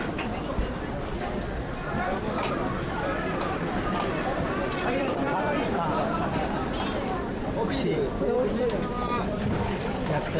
Tokyo, Uedo Park - food alley
a narrow alley with food stalls on one side (cooks making all kind of dishes, frying, steaming, boiling) and picnic tables on the other (all taken by people talking and contemplating nature)